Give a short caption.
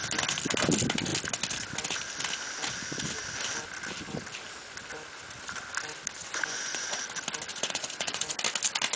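Hoofbeats of a young palomino colt running loose on soft, wet pasture.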